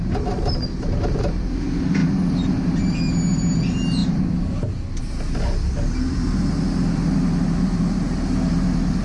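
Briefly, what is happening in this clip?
JCB 4CX backhoe loader's diesel engine running steadily, heard from inside the cab, while its hydraulics work the backhoe arm and bucket.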